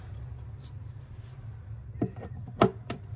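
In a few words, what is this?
nut driver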